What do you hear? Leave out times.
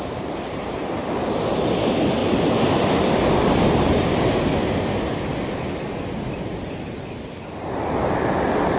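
Ocean surf breaking and washing up a sand beach, in two waves.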